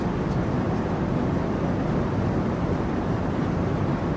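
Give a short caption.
Airplane cabin noise heard from inside: a steady, even rumble with a hiss above it, heaviest in the low range, with no distinct events.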